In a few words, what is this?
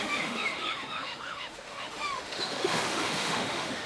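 birds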